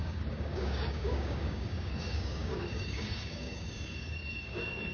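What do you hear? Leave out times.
Covered hopper cars of a freight grain train rolling past: a steady low rumble of steel wheels on rail with scattered clicks.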